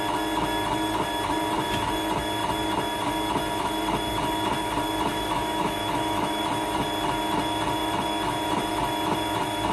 Sound effects > Other mechanisms, engines, machines
PLA 3d Printer by TamOcello - monoprice ultimate 3 (printer) - pixel 9 pro xl (recorder)
Uploading on behalf of TamOcello. A monoprice ultimate 3 printing one layer. Recorded with a Pixel 9 pro Xl, google recorder app, placed on-top of the printer. You don't have to credit, but if you do, please include : PLA 3d Printer by TamOcello.
3d-printer, Indoor, Ontop, phone-recording, Pixel9, Pixel-9-pro-xl, PLA, Single-layer, TamOcello